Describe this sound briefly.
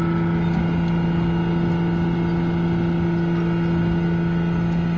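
Heavy vehicle engines working hard under load as a tracked recovery vehicle and a wheeled loader move a derelict Centurion tank.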